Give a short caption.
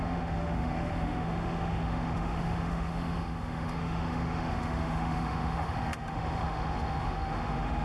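Small outboard motor pushing a folding fishing boat along, running steadily at cruising speed.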